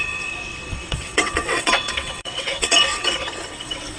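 Metal slotted spatula clinking against a steel karai as fried battered egg pieces are lifted out of the oil: a few sharp, briefly ringing clinks, around a second and a half, two and three seconds in.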